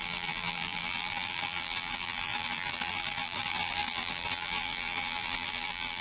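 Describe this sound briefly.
Band sawmill running steadily as its blade rips a red meranti board lengthwise, a constant high whine over a hiss of sawing.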